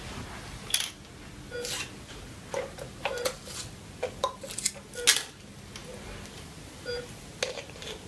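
Plastic water bottle being handled: a scattered series of short clicks and crinkles from the bottle's thin plastic and its screw cap being worked open and shut.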